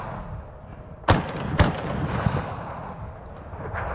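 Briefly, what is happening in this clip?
VULKAN-M bullpup AK rifle fired without a suppressor.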